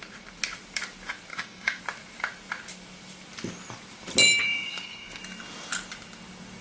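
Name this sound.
screwdriver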